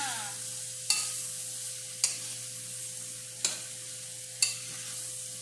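Metal spoon stirring bitter melon and egg in a stainless steel frying pan over a steady sizzle, with about five sharp clinks of the spoon against the pan. A steady low hum runs underneath.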